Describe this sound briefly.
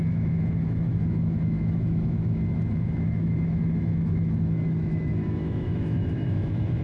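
Jet airliner engine noise heard from inside the passenger cabin: a steady, loud drone with a low hum and a higher whine.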